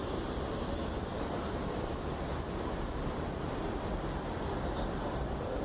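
Steady street traffic noise with a city bus's engine running close by.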